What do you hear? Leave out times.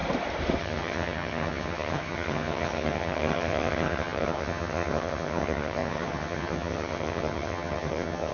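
Steam-hauled ride-on miniature railway train running along its track.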